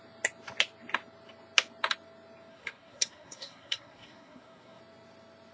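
Light clicks and taps of small hard objects, about a dozen in the first four seconds and then dying away, over a faint steady hum.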